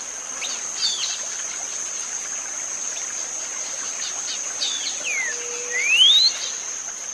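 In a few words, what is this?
saltator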